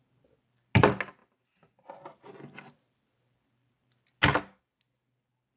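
Two loud knocks about three and a half seconds apart, with a short rattling clatter between them: plastic action figures banging against a cardboard box.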